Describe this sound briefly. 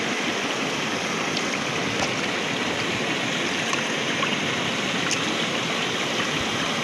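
River water rushing steadily past and through a shrimp net held in the current.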